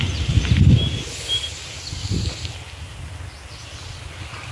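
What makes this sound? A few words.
wind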